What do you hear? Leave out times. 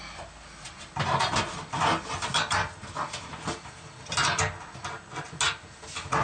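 Irregular scraping, rubbing and clicking as fingers work an oven bake element's wires and push-on terminals against the oven's metal back wall, in uneven bursts with short knocks between.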